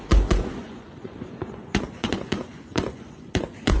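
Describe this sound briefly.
A 168-shot, 1.2-inch fireworks cake firing.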